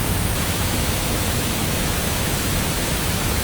Soundscapes > Indoors
Subject : Recording the wooden floor from under it. Cats living there. Date YMD : 2025 October 31 early morning 06h16 Location : Albi 81000 Tarn Occitanie France. Hardware : Two DJI mic 3 set on the screws of the wooden beams in my basement. Set about 2m appart. Weather : Processing : Trimmed and normalised in Audacity. Notes : There's a vent/opening to the basement, you can hear cars from that way and binmen towards the end. No insulation, there's only the wooden planks between the mic and the other room.